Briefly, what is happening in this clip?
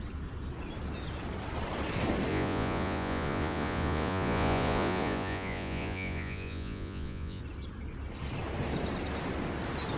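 Nature ambience.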